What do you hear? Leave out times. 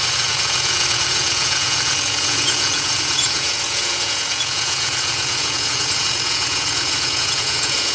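Drill press spinning a StewMac Safe-T-Planer cutter disc, running steadily while it shaves the face of a wood block, with a high hiss from the cut.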